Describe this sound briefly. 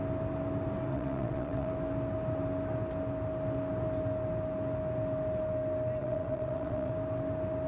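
Cabin noise of a BAe Avro RJ100 on approach, with its turbofan engines running at a steady pitch: a constant whine over a broad rumble.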